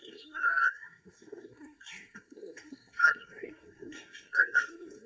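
Alexandrine parakeet giving four short, loud whistled calls, each ending in a quick upward flick, with softer low chatter between them.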